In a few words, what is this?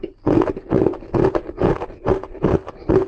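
ice chewing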